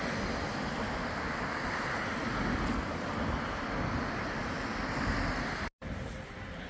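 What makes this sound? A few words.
tram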